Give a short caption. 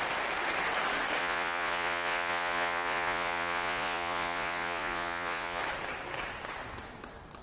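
Audience applauding.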